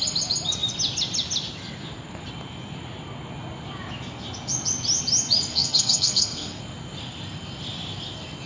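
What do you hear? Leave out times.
Birds chirping and singing in park trees: scattered bursts of quick high chirps.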